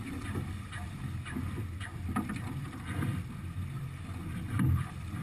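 Steady wind and water noise aboard a Beneteau sailing yacht under way, with two sharp knocks less than a second apart near the end.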